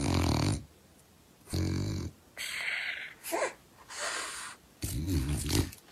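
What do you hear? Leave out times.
A flat-faced dog snoring.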